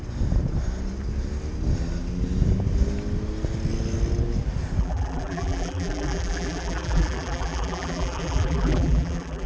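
Wind rumbling on the microphone, with a motor vehicle's engine heard rising in pitch, dropping back and rising again as it accelerates.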